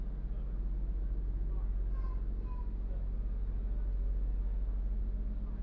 Bisha Fishing Port, Keelung City - Walking in the marina
Walking in the marina
Keelung City, Taiwan, 2 August